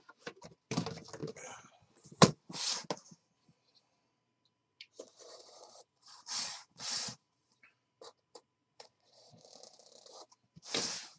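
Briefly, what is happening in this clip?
Plastic shrink-wrap being torn and crinkled off a trading-card box, with rustling and scraping as the cardboard box and its sleeve are handled.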